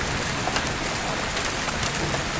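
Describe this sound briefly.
Steady rain falling on an attic skylight, with single drops ticking on the glass.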